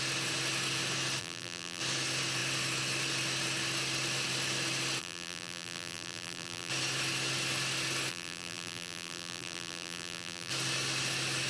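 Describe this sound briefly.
Steady drone of a single-engine light aircraft's piston engine and propeller, with wind rush, heard inside the cabin in flight. It holds one unchanging pitch throughout.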